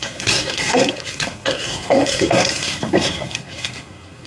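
A metal ladle stirring and scraping coconut slices, garlic and ginger being roasted in oil in a kadhai, knocking against the pan's side in a string of sharp clinks and short ringing strikes.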